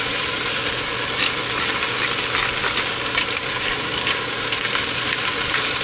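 Cornstarch-coated beef cubes sizzling as they brown in hot oil in a stainless steel pot: a steady hiss dotted with frequent small crackles.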